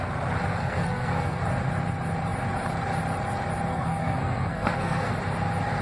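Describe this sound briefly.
Trawler's engine rumbling steadily while its thrusters whine, pushing the boat sideways.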